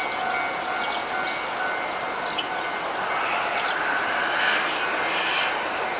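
Level-crossing warning bell ringing steadily while a KiHa 56 diesel railcar train approaches in the distance, with birds chirping now and then.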